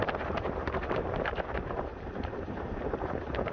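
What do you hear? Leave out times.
Motorbike ridden along a road, with its engine and wind rushing over the microphone.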